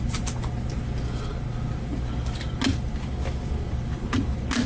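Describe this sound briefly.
Trading cards being handled and set down on a table: light taps and clicks over a faint low hum.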